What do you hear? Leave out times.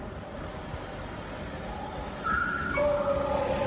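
A chorus of dogs, beagles in the breeding kennels, howling and barking together in long, overlapping held howls.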